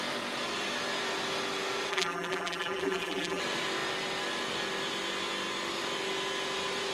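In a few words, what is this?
vacuum cleaner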